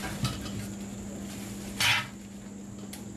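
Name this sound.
thunder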